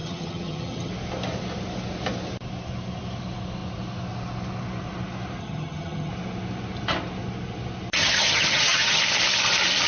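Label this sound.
frying oil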